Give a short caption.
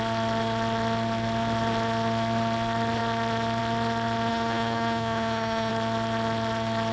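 Electric motor and propeller of a small foam flying wing in flight, picked up by the onboard action camera: a steady whine over a strong hum.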